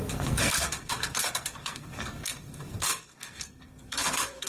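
M240 machine gun being handled during reassembly, giving a string of irregular sharp clicks and clacks, with a quieter gap a little past the middle.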